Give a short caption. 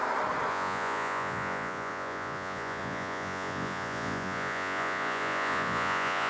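Boeing 747-200's four jet engines on final approach, a steady jet roar with a whine in it, swelling a little as the airliner nears.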